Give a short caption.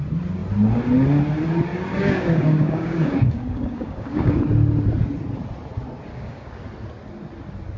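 Ferrari engine revving up through the gears, heard from inside the cabin.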